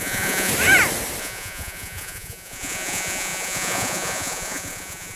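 Small sea waves washing up on a sandy shore, a steady wash that grows fuller from about two and a half seconds in. About half a second in, a brief high-pitched cry rises and falls over it; it is the loudest sound.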